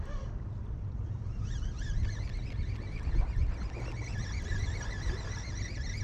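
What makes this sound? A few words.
fishing reel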